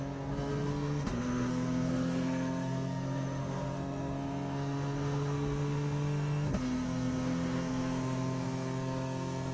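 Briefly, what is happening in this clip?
Sprint Race car's V6 racing engine heard from inside the cockpit at full race pace. It climbs in pitch under hard acceleration.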